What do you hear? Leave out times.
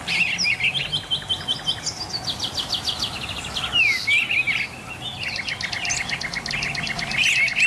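Several small caged songbirds singing and chirping at once, in fast trills of rapidly repeated high notes that overlap and keep changing.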